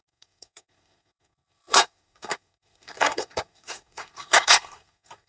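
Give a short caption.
A series of sharp clicks and knocks from hand tools and a plastic extension-board reel and plug being handled and set down.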